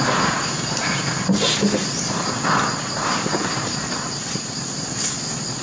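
Insects trilling steadily at a high pitch, with a few soft rustles and a couple of short knocks about a second and a half to one and a half seconds in.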